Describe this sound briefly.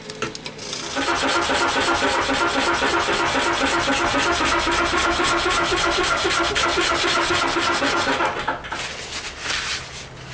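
Hand sanding a 1095 steel knife blade with a sanding block, abrasive rubbing back and forth over the steel.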